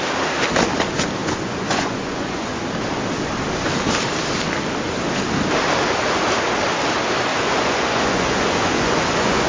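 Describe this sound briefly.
Mountain river rushing steadily, a loud, even wash of water throughout.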